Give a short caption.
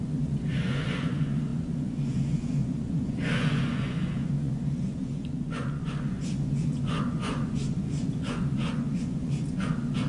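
A person breathing hard in and out while exercising.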